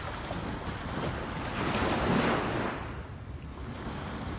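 Small waves washing in on a beach: a hiss of surf that builds to a peak about two seconds in and dies down after three.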